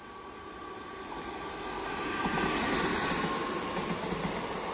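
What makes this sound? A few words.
passing train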